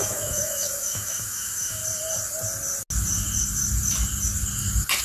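Crickets chirping in a steady high pulsing trill, about five pulses a second. A low rumble comes in a little after two and a half seconds in and lasts about two seconds.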